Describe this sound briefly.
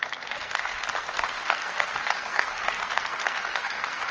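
Audience applauding.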